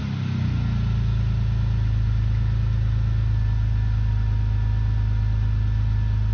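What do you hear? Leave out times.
BMW E46 inline-six, fitted with six new ignition coil packs, started.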